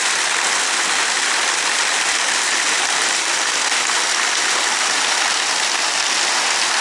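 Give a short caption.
Water falling and splashing steadily from a man-made waterfall: an even, unbroken hiss with no pauses.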